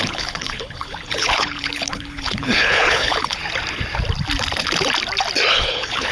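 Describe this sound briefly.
Sea water sloshing and splashing around a waterproof camera held at the surface, with irregular slaps of small waves close to the microphone.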